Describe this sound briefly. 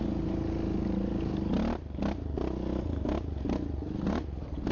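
Yamaha Raptor 700R quad's single-cylinder four-stroke engine running under throttle on a bumpy dirt trail, with the chassis rattling over the ground.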